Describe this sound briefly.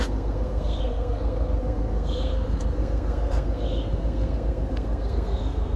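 Steady low rumble of city street traffic with a constant hum.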